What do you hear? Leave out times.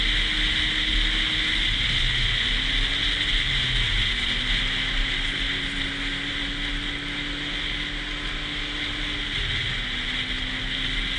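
Snowmobile engine running under way on a trail, its pitch rising and falling with the throttle and dipping a few times.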